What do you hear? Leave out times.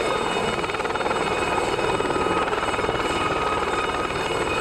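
Aérospatiale Gazelle helicopter hovering close by: a steady, loud rush of rotor and turbine noise with a high whine made of several steady tones, typical of the Gazelle's shrouded Fenestron tail rotor and turboshaft engine.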